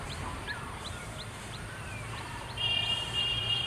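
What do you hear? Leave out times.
Several birds chirping and calling over a low steady rumble.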